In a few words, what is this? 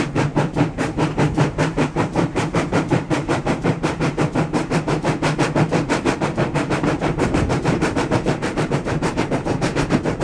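steam locomotive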